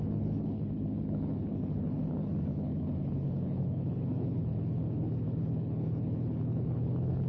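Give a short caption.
1930s biplane's piston engine and propeller running steadily in flight.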